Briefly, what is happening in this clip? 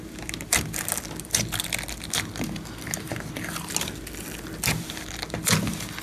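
A small metal tool scraping pressed eyeshadow powder out of the palette pans, a fine rapid scratching in spells with scattered clicks. In the last part, sharp sticky clicks and pops as foamy slime is worked by hand.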